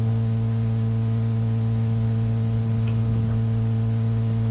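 Steady electrical mains hum, a low buzz with higher overtones, under a faint even hiss on an old reel-to-reel tape recording.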